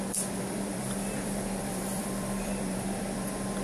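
Steady hum of a small room, a fan or air conditioner drone with a constant low tone, broken by a single sharp click near the start from the laptop being clicked to play a video.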